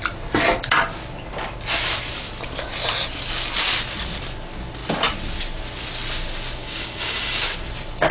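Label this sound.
kitchen utensils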